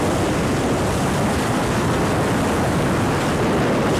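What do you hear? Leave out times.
Freefall wind rushing over a helmet-mounted camera's microphone during a skydive.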